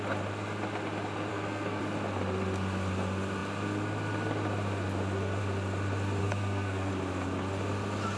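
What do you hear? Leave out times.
Crawler bulldozer's diesel engine running steadily as the dozer pushes soil with its blade.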